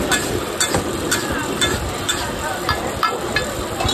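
Long-handled metal spatula stirring a huge wide pan of bubbling mutton masala gravy, scraping and clicking against the metal about twice a second over a steady sizzle.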